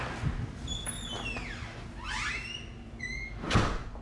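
A door squeaking on its hinges in a few high squeals, one falling and one rising in pitch, then shutting with a thump near the end.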